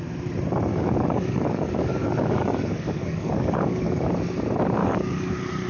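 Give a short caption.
Motor vehicle engine running steadily with road noise, and wind buffeting the microphone in irregular gusts.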